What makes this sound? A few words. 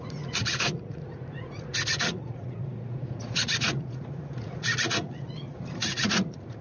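impact wrench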